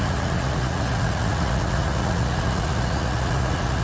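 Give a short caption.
Alishan Forest Railway DL-40 diesel locomotive's engine running.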